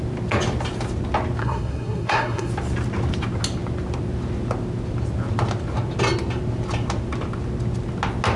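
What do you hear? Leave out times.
Hands handling and fitting the rubber door boot seal of an LG front-load washer: scattered light clicks, taps and rubbing at irregular intervals.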